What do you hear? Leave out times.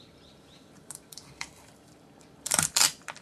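Adhesive tape being peeled off a stainless steel bowl in a run of short, irregular crackling rips and clicks.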